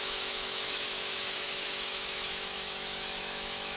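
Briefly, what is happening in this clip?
Pressure washer running steadily: the motor and pump hum under the hiss of the high-pressure water jet striking a car's wheel, tyre and body panels.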